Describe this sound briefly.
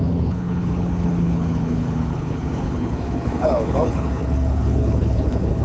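Heavy truck's Cat diesel engine running at low speed, heard from inside the cab as the truck creeps along. Its note changes a few times.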